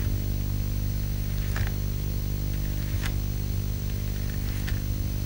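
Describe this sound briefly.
Steady low electrical hum, with a few faint, brief scratches of pencil strokes drawn on paper, about four spread over the stretch.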